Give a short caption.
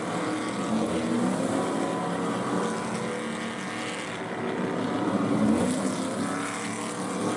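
Stadium Super Truck V8 engines running hard as several race trucks drive the street circuit, their engine notes rising and falling repeatedly as the drivers accelerate and lift.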